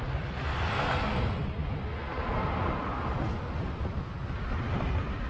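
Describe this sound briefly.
A vehicle's engine running steadily under road and traffic noise while riding along a street, with swells from passing traffic.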